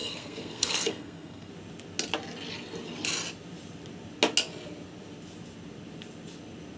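A steel spoon stirring milky sheer khurma in an aluminium pot, clinking and scraping against the pot several times, with the sharpest two knocks close together about four seconds in.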